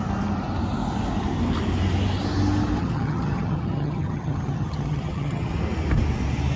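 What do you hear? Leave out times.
Street traffic: cars idling and driving through an intersection.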